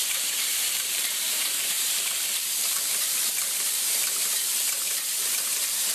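Zipper-slider assembly machine running, a loud, steady hiss with no clear rhythm or separate strokes.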